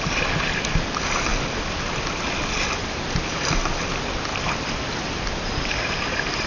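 Kayak paddle strokes splashing faintly and river water running along the hull of a kayak in fast current, a steady low hiss with a few small splashes.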